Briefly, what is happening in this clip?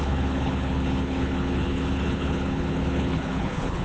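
Detroit Diesel Series 50 diesel engine of a 1989 Gillig Phantom transit bus running as the bus drives. Its engine note shifts in pitch as speed changes, with a faint high whine rising and falling.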